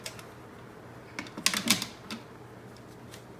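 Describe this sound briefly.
Light clicks and taps of small objects handled on a tabletop.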